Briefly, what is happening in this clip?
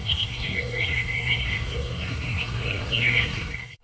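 Birds chirping rapidly over a steady low rumble.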